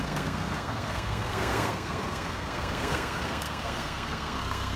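Steady low rumbling noise with a hiss over it, swelling briefly about two seconds in.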